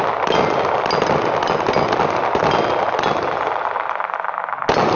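Handgun shots fired in quick succession at steel knock-down plates, with the plates ringing as they are hit, and one last loud shot near the end.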